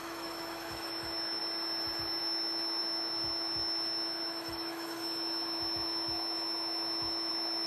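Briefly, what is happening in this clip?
The built-in electric air pump of a King Koil queen air mattress running steadily as it inflates the mattress: a constant whirring rush of air with one steady hum.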